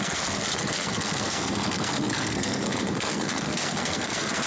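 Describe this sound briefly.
Motorcycle engines revved hard and held at high revs, loud and steady, as if pushed to breaking point.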